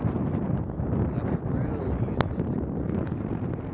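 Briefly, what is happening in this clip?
Wind buffeting the microphone, a loud low rumble that swells and fades, broken by a few sharp clicks.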